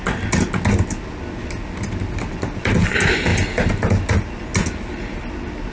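Typing on a computer keyboard: quick key clicks in two short bursts, one at the start and another from about two and a half seconds in, with a pause between.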